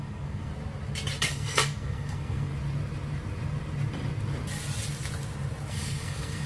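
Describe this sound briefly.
Metal kitchen utensils and pans clattering.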